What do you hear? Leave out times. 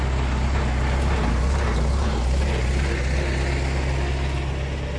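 Farm tractor engine running as the tractor drives up the dirt track towards the listener.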